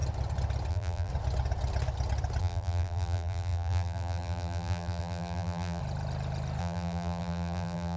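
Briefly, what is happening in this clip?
Single-engine piston airplane engine and propeller running at taxi power, a steady low drone whose pitch shifts a few times as the power changes.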